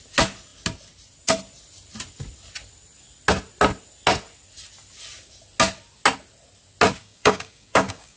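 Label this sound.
chopping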